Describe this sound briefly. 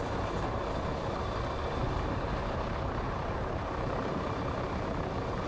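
Rescue helicopter hovering close overhead during a hoist operation: loud, steady rotor and turbine noise.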